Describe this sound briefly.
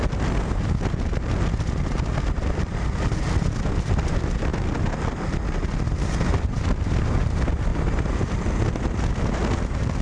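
Cruiser motorcycle riding steadily at road speed: wind rushing over the microphone, with the engine running underneath.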